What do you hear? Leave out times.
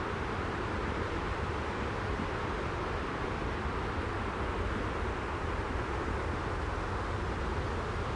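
The sea as a steady, unbroken rushing noise with a strong low rumble, holding level without the rise and fall of single waves.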